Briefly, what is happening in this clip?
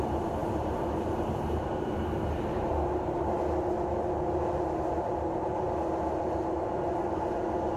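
Kawasaki Heavy Industries C151 metro train running at speed, heard from on board: a steady rumble of wheels on rail and running gear with some clickety-clack.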